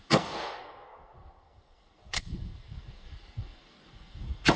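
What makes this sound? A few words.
pistol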